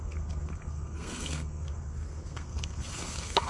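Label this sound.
engine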